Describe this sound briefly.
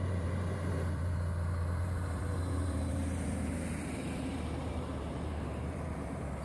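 Diesel engines of heavy-haulage prime movers running as an oversize convoy drives past, with tyre and road noise.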